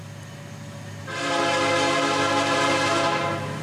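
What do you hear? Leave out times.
Florida East Coast Railway freight locomotive's air horn sounding at a grade crossing as the train approaches.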